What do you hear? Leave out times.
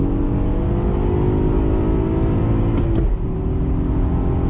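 Acura TL SH-AWD's 3.7-litre J37 V6 accelerating hard, heard inside the cabin.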